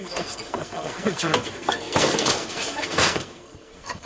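Young men laughing hard, in breathy bursts with the loudest peaks about two and three seconds in, dying down near the end.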